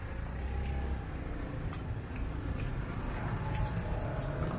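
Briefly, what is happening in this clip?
Street traffic noise: a motor vehicle's engine running.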